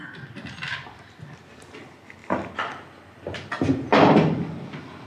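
A few quiet knocks and rustles of handling and movement, spaced by near-silent gaps, the loudest about four seconds in and dying away over about a second.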